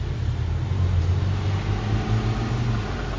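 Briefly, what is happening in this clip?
Road traffic in the rain: a steady low rumble of passing cars and trucks, their engine tones rising and falling as they go by, over a continuous hiss of wet tyres on the road.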